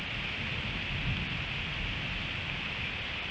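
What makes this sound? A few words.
rain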